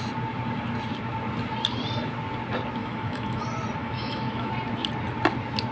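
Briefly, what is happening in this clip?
Close-up chewing of soft siomai dumplings, with scattered light clicks as a wooden stick picks at the food in a paper tray.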